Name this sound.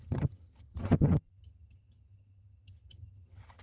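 insects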